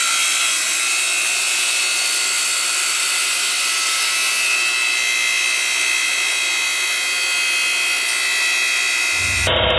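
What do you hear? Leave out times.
Electric log splitter's motor and hydraulic pump running steadily with a held whine as the ram presses on a glass bottle.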